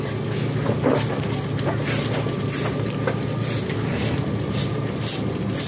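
Short straw hand broom sweeping muddy water across a wet floor, a swish about twice a second, with a duller knock about a second in.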